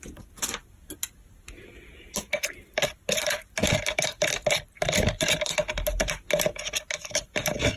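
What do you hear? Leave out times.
Irregular small metallic clicks, taps and clinks as a small titanium lockpick and a stainless steel wire hook are handled over a plastic tub.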